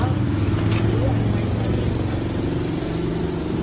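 A vehicle engine idling with a steady low hum, with a voice trailing off just at the start.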